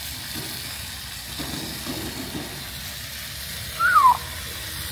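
Steady hiss of food sizzling on a gas grill. About four seconds in there is a short, loud squeak that falls in pitch.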